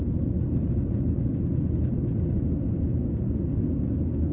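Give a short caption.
Steady low rumble of a Boeing 737-800's CFM56 engines and airflow, heard from inside the passenger cabin, holding an even level throughout.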